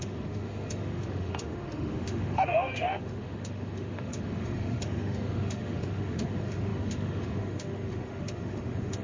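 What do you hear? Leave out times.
Steady low engine and road noise of a car creeping along at low speed, heard from inside the cabin.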